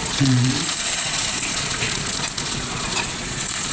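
Butter-basted chicken pieces sizzling steadily on a wire grill over glowing charcoal, with scattered small crackles.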